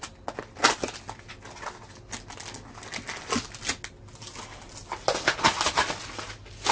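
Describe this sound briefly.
A sealed trading-card hobby box being torn open, its wrapper and cardboard ripping, and the foil card packs inside crinkling as they are taken out and set down. It comes in irregular bursts of tearing and rustling with sharp clicks.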